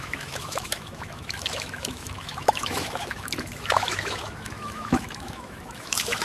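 Kayak paddle strokes: water splashing and trickling off the paddle blades, with a couple of light knocks and a louder rush of water near the end.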